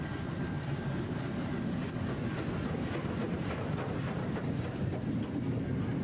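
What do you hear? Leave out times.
Train running along the track.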